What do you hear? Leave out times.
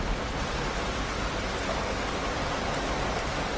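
Steady thunderstorm rain, an even hiss.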